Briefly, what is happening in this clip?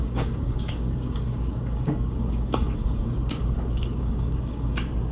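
Eating sounds of someone gnawing meat off a T-bone steak bone.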